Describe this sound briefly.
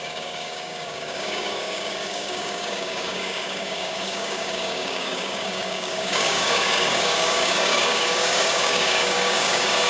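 Cordless drill driver running a drill-and-tap bit into acrylic sheet, cutting an M5 thread lubricated with WD-40.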